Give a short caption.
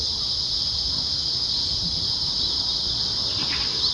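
Steady chorus of insects, one continuous high-pitched trill.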